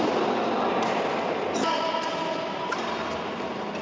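Badminton rackets striking a shuttlecock during a drill: a few sharp hits about a second apart, with voices in the background.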